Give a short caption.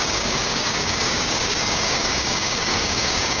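Panasonic robotic welding torch's arc sizzling steadily as it lays a MIG weld along a steel part, with spatter.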